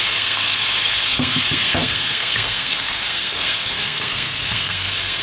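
Chicken feet and giblets sizzling steadily in a hot nonstick frying pan while a wooden spatula stirs and scrapes them. A few short knocks of the spatula against the pan come about one and a half seconds in and again near the end.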